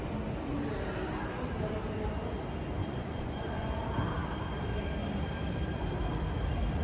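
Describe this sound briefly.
Metro station ambience: a steady low rumble and hum with indistinct chatter of passengers.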